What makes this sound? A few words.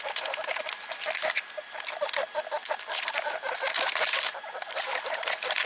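guinea pig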